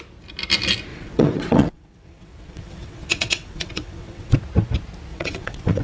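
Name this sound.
impact driver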